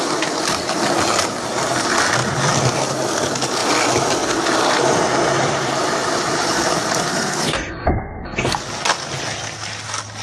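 Skateboard wheels rolling on asphalt, a continuous rough rumble broken several times by sharp clacks of the board popping and landing during flatground tricks.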